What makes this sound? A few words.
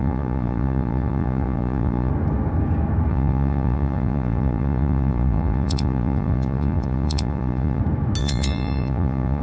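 vehicle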